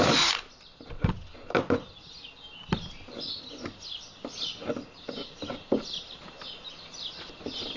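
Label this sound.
drill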